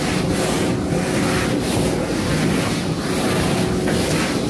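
Board duster wiped back and forth across a chalkboard, erasing chalk in a steady run of strokes, about two a second.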